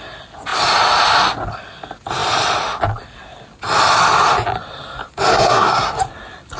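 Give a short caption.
A person blowing up latex party balloons by mouth.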